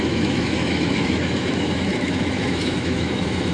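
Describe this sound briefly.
Diesel engine and threshing machinery of a rice combine harvester running steadily, with the engine of a tracked farm cart alongside.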